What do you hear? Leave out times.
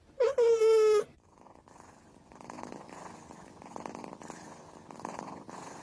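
A cat gives three drawn-out meows.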